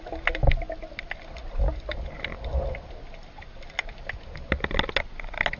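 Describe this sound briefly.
Underwater sound picked up by a camera on a speargun.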